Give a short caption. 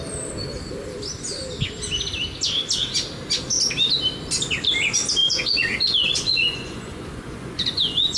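Small songbirds singing and calling in short bursts of quick, high, varied notes over a faint steady background hiss.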